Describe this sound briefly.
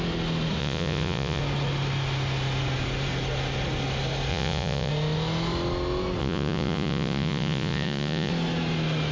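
2002 Suzuki GSX-R1000's inline-four engine on the move, heard from the rider's helmet. The engine note holds steady.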